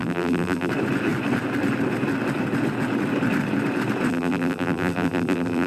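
Philips Walita blender motor running steadily, churning a thick load of bar soap and water.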